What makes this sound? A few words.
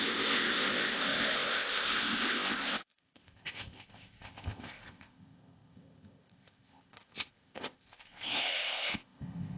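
power tool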